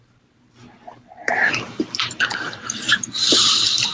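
A child's mouth noises close to the microphone, starting about one and a half seconds in: a run of smacks and clicks, then a longer breathy hiss near the end.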